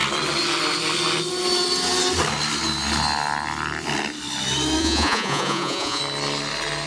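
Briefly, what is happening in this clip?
Align T-Rex 600E electric RC helicopter flying aerobatics: its rotor and electric motor buzz and whine continuously, the pitch rising and falling as the manoeuvres change.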